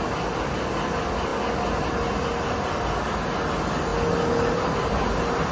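Titan slitter-rewinder running at speed, slitting BOPP film into narrower rolls: a steady mechanical rush. A faint steady hum comes in about four seconds in.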